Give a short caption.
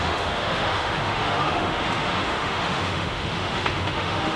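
Intermodal freight wagons carrying swap bodies and semi-trailers rolling past: a steady rumble and rush of steel wheels on rail, with a few faint clicks and a few brief high wheel squeaks.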